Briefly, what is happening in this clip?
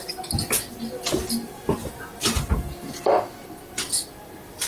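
A run of irregular sharp clicks and knocks.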